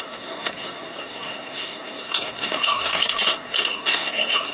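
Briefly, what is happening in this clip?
Steel clinking and scraping as a bolt and a perforated steel locking plate are worked into place against an engine flywheel. Light ticks come first.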